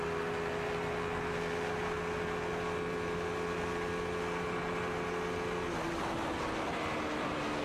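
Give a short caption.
Suzuki Raider R150 Fi motorcycle's single-cylinder engine pulling hard at full throttle, its pitch climbing with a brief break at each gear change.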